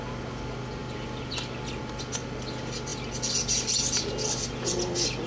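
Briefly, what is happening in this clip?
Young roosters feeding from a steel bowl.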